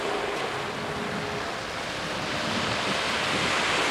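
Sea water rushing and washing around, with wind on the microphone; a faint steady engine hum from the jet ski for the first second or so. The rush of water grows louder near the end.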